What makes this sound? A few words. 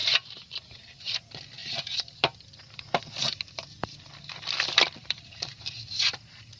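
snail shells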